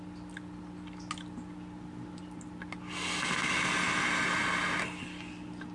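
Vape mod firing at 75 watts as a hit is drawn through the atomizer: about two seconds of airflow hiss and coil sizzle, with a few pops near its start, beginning about three seconds in. A few faint clicks come before it.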